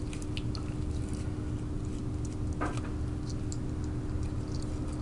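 Small craft scissors snipping at the threads of a cherry-red and gold metallic ribbon: a scatter of quick, crisp snips and ribbon handling, over a faint steady hum.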